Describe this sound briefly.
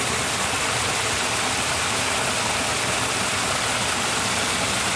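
Water streaming down an earthen bank and splashing into a muddy pool, a steady rushing sound.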